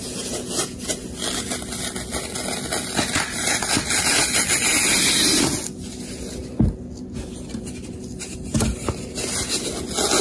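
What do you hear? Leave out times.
Blocks of brown Sahara dry floral foam crunching and crumbling as gloved fingers press and break them. The crackling is dense and keeps coming in louder swells several times.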